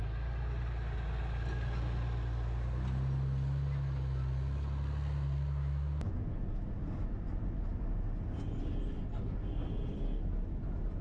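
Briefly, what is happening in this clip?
An armoured wheeled vehicle's engine running as it drives.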